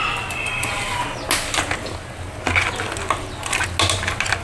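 A few scattered sharp clicks and knocks from a serving spoon against the cooking pot and a ceramic plate as seafood is dished up, the loudest near the end.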